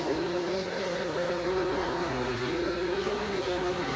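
Oldsmobile Busch Grand National stock car's V6 racing engine, heard from the in-car camera, holding a steady high note at speed with a slight rise in pitch.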